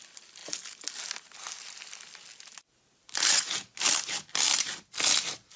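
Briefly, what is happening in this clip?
Slime squeezed and kneaded by hand. First comes a dense crackling from foam-bead slime.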